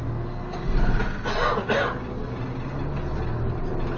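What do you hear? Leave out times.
City bus pulling away and driving along a street, heard from inside the cabin at the front.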